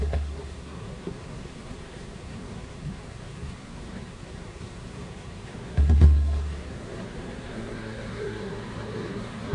Zagreb, Hrvatska - Ispod mosta
Glazbenici Jurica Pačelat, Ivan Šaravanja i Vedran Živković sviraju uz lokalni soundscape parka Maksimir. Ideja je da tretiraju soundscape kao još jednog glazbenika i sviraju uz njega, ne imitirajući ga. Snimka je uploadana kao primjer za tekst diplomskog rada za studij Novih Medija na Akademiji likovnih umjetnosti sveučilišta u Zagrebu.Tin Dožić
Zagreb, Croatia, 14 September 2015